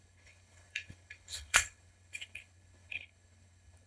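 A few light clicks and taps from small plastic nicotine shot bottles being picked up and handled on a table mat, the loudest a single sharp click a little under two seconds in.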